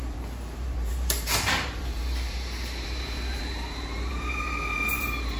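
Passenger elevator working behind closed doors: a steady low rumble, a knock about a second in, then a motor whine that rises and falls over about two seconds.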